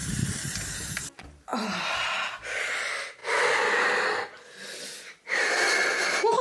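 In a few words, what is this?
cough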